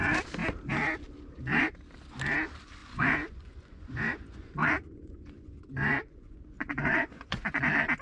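Loud mallard-style duck quacks: single quacks about every half second to second, then a quick run of rapid quacks about six and a half seconds in.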